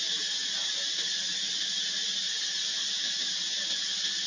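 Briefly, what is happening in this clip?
Steady, high-pitched drone of an insect chorus, unbroken and even in level throughout.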